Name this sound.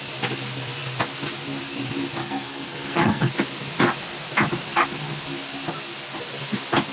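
cabinet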